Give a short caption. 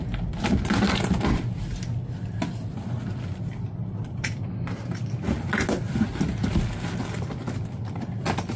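Items and packaging being handled and rummaged through in a cardboard box: scattered clicks and knocks.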